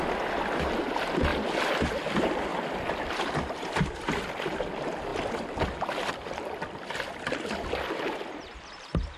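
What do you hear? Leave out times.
Moving river water rushing and splashing against a plastic kayak hull, heard close from a bow-mounted camera, with irregular sharp splashes and knocks.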